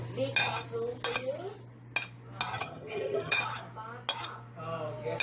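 A spoon knocking and scraping against a bowl, about eight sharp, irregular knocks, as boiled potato chunks are added to the potato salad mixture.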